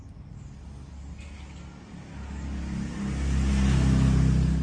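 A motor vehicle's engine passing: a low rumble that swells a couple of seconds in, is loudest near the end, then fades.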